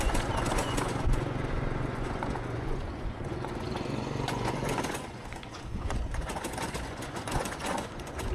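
Street traffic with wind rumbling on the microphone. A motor vehicle's engine runs close by from about a second in for a few seconds.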